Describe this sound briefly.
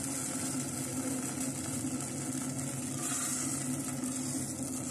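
Sliced onions sizzling in hot oil in a stainless steel pot, stirred with a wooden spatula.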